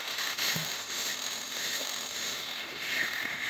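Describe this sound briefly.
Battery-powered plastic toy trains running on plastic track, their small motors and gearboxes whirring and rattling, with scattered clicks and knocks.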